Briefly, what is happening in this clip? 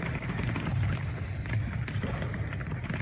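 Basketball bouncing on a hardwood gym floor, with repeated short high squeaks of sneakers and the thuds of running players, echoing in a large gym.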